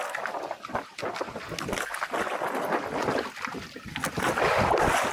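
Water splashing and lapping against a small fishing boat, with many short knocks and clicks from the hand-hauled fishing line and gear, the splashing loudest near the end.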